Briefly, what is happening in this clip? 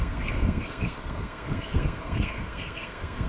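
Wild birds chirping: a string of short, quick whistled notes over an uneven low rumble.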